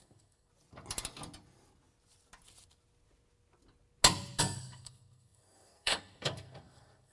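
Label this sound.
torque wrench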